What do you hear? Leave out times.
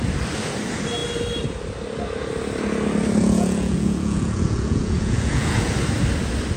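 A motorbike passing on the road.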